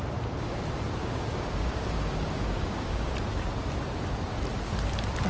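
Steady rushing outdoor noise with no clear tone, with scattered faint clicks and rustles from about two and a half seconds in.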